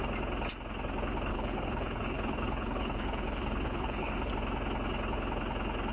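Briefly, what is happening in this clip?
Mahindra 415 DI tractor's four-cylinder diesel engine idling steadily and loudly.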